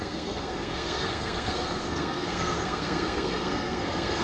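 Great Western pannier tank steam locomotive running along the line with its coach, a steady rumbling noise that grows slowly louder.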